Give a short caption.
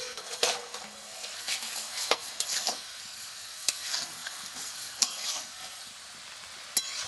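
Shredded cabbage and potato sizzling in a hot kadai, stirred with a flat spatula that scrapes and knocks against the pan again and again.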